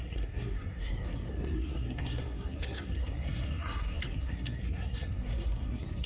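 A person chewing bulalo beef and rice, mouth closed and close to the microphone, with many small soft clicks, over a steady low rumble.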